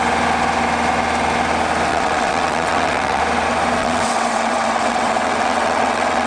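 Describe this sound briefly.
An engine running steadily with a constant hum.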